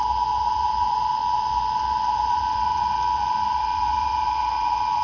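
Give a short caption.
Emergency Alert System attention signal.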